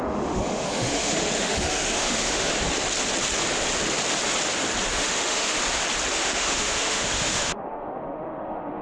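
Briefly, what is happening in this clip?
Whitewater river rapids rushing continuously around a kayak, heard from the boat itself.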